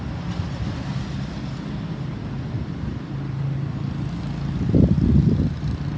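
Distant, steady low rumble of a Boeing 737-800's CFM56-7B jet engines as the airliner flies away. A gust of wind buffets the microphone about five seconds in.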